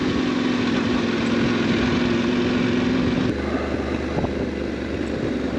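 Yamaha Ténéré 700 World Raid's parallel-twin engine running steadily at low speed over a steady hiss. About halfway through the engine note turns abruptly deeper.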